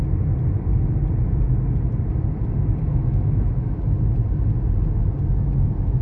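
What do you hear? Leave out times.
Car driving on the road: a steady low rumble of engine and tyre noise.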